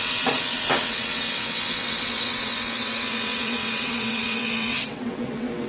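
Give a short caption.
An electric bench buffer runs with a steady motor hum while the steel edge of bypass lopping shears is pressed against its spinning buffing wheel. This gives a loud, even hiss as the wheel knocks the feathered burr off the blade's edge.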